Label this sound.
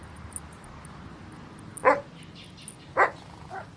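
dog bark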